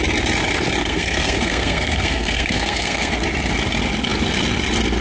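Small hard wheels of a kick scooter and a pushchair rolling over rough asphalt: a steady rough rolling noise with scattered clicks.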